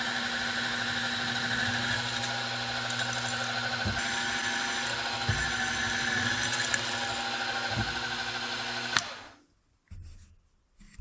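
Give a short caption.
Milling machine spindle running steadily while drilling holes in an aluminium plate, the cutting note rising and falling as the bit feeds, with a few sharp knocks.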